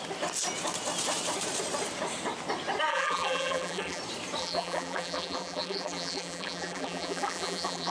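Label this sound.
bird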